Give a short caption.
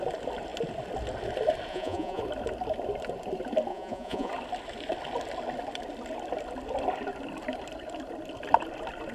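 Muffled underwater water noise picked up through a GoPro's waterproof housing.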